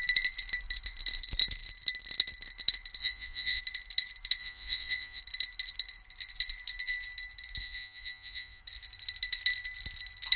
Ice cubes in a cocktail glass or pitcher
Ice cubes clinking and stirring in a glass or pitcher of juice, cocktail, beer or water; carried to a garden party or in a bar.